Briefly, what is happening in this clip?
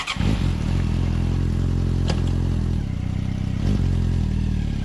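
Yamaha FZ6 Fazer's 600 cc inline-four engine.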